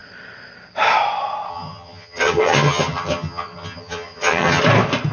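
A short breathy sound about half a second in, then two bouts of quiet knocks and rustling as a portable generator is handled.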